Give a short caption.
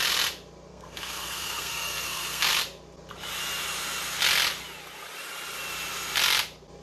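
Cordless drill running bolts into a motorcycle cylinder head.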